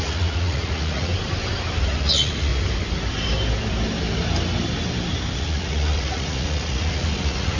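Street traffic noise: a steady low rumble of road vehicles, with a brief high squeak about two seconds in.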